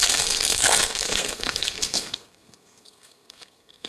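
Foil trading-card pack wrapper crinkling and tearing as it is peeled open by hand. The sound stops about two seconds in.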